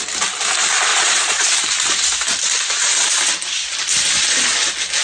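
Small plastic packets of diamond-painting drills crinkling and rustling as a pile of them is scooped up and moved, with many light clicks from the drills shifting inside the bags.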